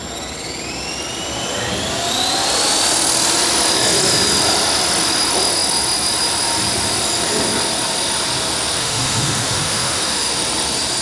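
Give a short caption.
Small electric RC helicopter's motor and rotors spooling up.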